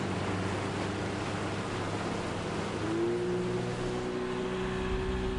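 Mercury outboard motor running with the boat under way, over a rush of water. About three seconds in, its pitch rises and then holds steady as it speeds up.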